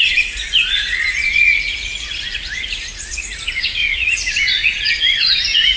Unnamed Road, Kostanjevica na Krasu, Slovenia - Birds in the forest